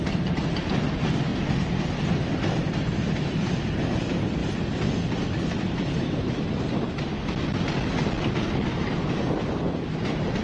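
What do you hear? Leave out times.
Slow-moving freight train of tank cars and covered hoppers rolling past, a steady rumble with the clickety-clack of wheels over the rail joints.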